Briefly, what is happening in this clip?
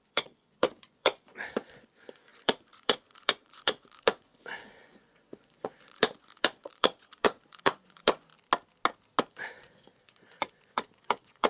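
Axe chopping and shaping a wooden kuksa blank.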